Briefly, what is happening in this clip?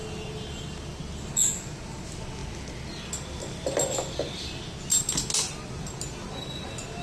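Handling sounds at a domestic sewing machine as a sari's folded edge is placed under the presser foot.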